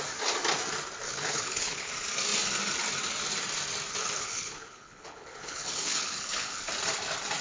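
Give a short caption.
Small radio-controlled toy car running along a segmented plastic track, its motor and wheels making a continuous rattling clatter with scattered clicks.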